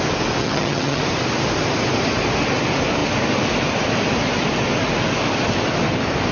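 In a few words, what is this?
floodwater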